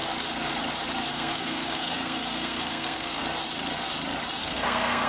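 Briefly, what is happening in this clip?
MIG (wire-feed) welder arc crackling steadily as it lays weld on steel tubing.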